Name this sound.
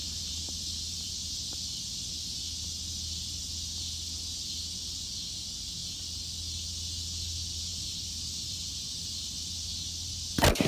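bottle burst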